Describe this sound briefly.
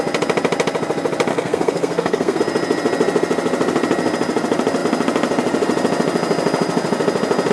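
Helicopter heard from inside the cabin: a rapid, even chop of the rotor blades over a steady whine.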